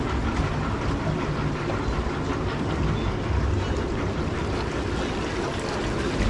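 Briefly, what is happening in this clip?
Water rushing and churning in a log flume's channel as the boat floats along it, with a steady low rumble under the noise of the water.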